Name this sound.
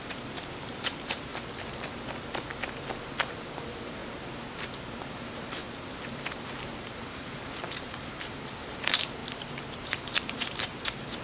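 skunk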